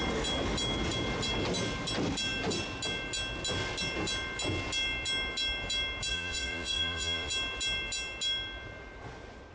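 Diesel locomotive passing close by and moving off, its low rumble fading. Over it a grade-crossing bell rings with rapid, even strikes and stops about eight seconds in.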